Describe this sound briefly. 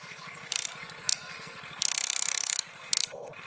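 RC excavator's small electric gear motors running as the boom and bucket move, with a fast steady buzz and several short bursts of ratcheting gear clatter.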